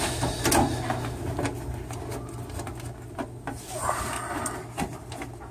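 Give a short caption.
Sheet-metal furnace door panel being fitted back on and its screws turned with a hand nut driver: scattered metallic clicks and knocks, in clusters, over a steady low hum.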